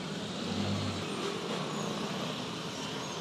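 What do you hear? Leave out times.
Street traffic noise.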